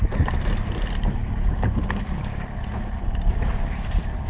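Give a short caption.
Steady low rumble of wind buffeting the microphone over a boat's outboard motor running at trolling speed, with scattered light knocks and clicks.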